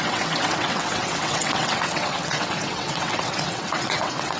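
Teriyaki sauce simmering in a wok: a steady bubbling hiss with scattered small pops and clicks, while tapioca starch slurry is poured in to thicken it.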